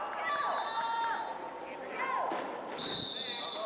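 Wheelchair rugby play in an echoing gymnasium: players' voices and shouts, with two high, held squeals, the first about half a second in and the second about three seconds in.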